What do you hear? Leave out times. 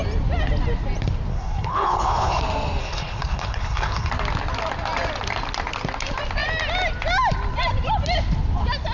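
Pitch-side sound of a women's football match: players shout short, high calls to each other, with a few sharp knocks of the ball being kicked.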